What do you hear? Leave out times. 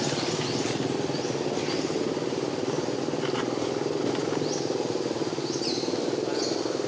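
Outdoor ambience.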